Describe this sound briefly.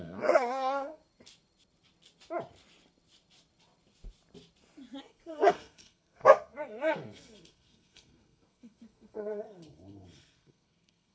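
A talkative dog vocalising in bursts: growly, wavering 'talking' sounds that rise and fall in pitch.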